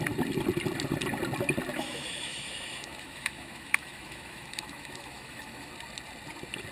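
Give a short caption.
Scuba diver breathing through a regulator underwater.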